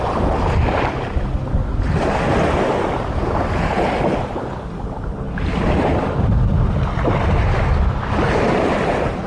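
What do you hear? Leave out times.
Small waves breaking and washing on the shore in repeated surges, with wind rumbling on the microphone.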